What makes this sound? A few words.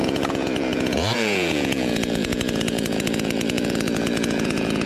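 chainsaw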